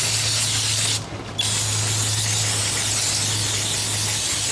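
Aerosol can sprayed through its straw into freshly tapped bolt holes in an aluminium engine front case, flushing out the tapping chips. It is two hissing bursts: a short one of about a second and a half, a brief pause, then a longer one of about four seconds.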